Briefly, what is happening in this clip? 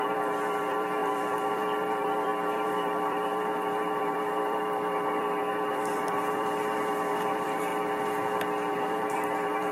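Steady electrical hum with many overtones, unchanging throughout.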